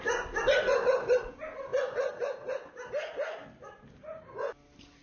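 Dogs barking in a quick string of repeated barks that thins out after about three seconds, with one last short burst near the end.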